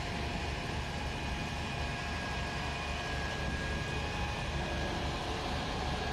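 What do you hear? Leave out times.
A fire engine's motor running steadily at constant speed to drive its pump for the charged hoses. A low rumble sits underneath, and a few steady tones hold above it.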